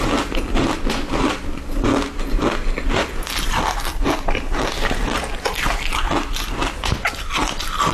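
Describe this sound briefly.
Close-miked biting and chewing of shaved ice coated in milk powder: a steady stream of sharp, crackly crunches.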